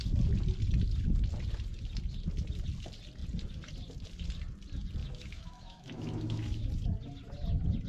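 Water spraying from a garden hose nozzle and splashing onto stone ground, a steady patter of splashes.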